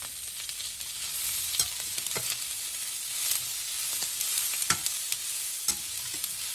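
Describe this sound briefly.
Chicken pieces and diced bell peppers sizzling in a stainless steel skillet, with a steady hiss, while a metal slotted turner stirs them, scraping and clicking irregularly against the pan.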